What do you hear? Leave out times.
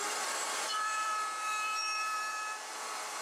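A sharp knock.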